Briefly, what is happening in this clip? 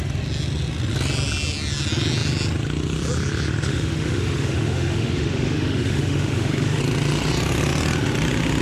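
Small 110cc motorbike engine running continuously.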